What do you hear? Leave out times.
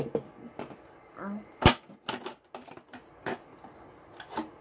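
A series of sharp, irregular clicks and knocks from small plastic craft items being handled on a tabletop.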